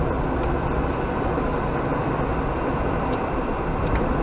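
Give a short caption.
Steady rumble of engine and tyre noise heard from inside a car cruising at about 60 km/h, as picked up by its dashcam microphone.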